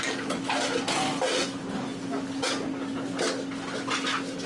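Dishes and metal utensils clinking and knocking in a run of separate strikes, over a steady low hum.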